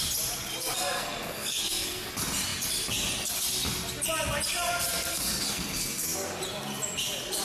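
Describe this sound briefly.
A basketball bouncing repeatedly on a hardwood gym floor during play, echoing in a large sports hall.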